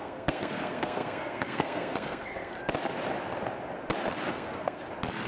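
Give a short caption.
Fireworks display.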